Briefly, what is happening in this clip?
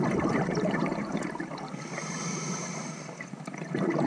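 Scuba diver breathing through a regulator underwater.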